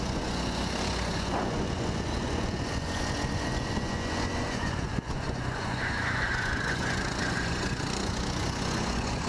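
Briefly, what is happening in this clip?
Onboard sound of a go-kart racing: its small engine runs hard, the pitch rising and falling as it accelerates and lifts through the corners, over a heavy low rumble.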